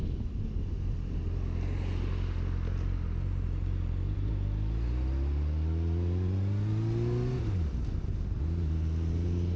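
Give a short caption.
Honda CB600F Hornet's inline-four engine under way, heard through heavy wind and road noise on a helmet-mounted camera. Late on it accelerates hard: the revs climb, drop at a gear change and climb again.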